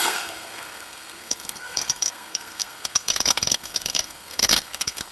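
Clicks, taps and light rattles of an IKEA RIGGA clothes rack's steel tubes and plastic fittings being fitted together as the top rail goes onto the uprights: an irregular run starting about a second in, with one louder knock near the end.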